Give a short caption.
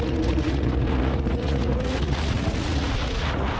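Snowmobile engine running under way over a steady rush of noise.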